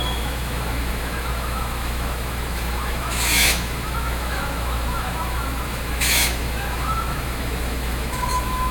Yilan City, Taiwan - Knife grinding sound
Knife grinding sound, Binaural recordings, Zoom H4n+ Soundman OKM II